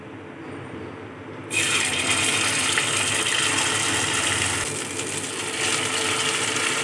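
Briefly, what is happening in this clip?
Paniyaram batter sizzling in hot oil in the cups of a kuzhi paniyaram pan.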